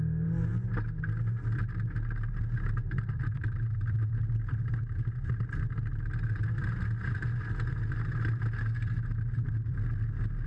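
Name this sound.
car engine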